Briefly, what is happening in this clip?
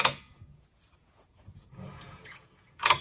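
Folding steel legs of a Craftsman compact sawhorse swung up and locked in place.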